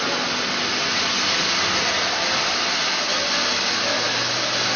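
Semi-automatic cask washer running a wash cycle on two upturned casks: a steady rushing hiss of spray inside the casks over a low machine hum. The hum grows stronger about a second before the end.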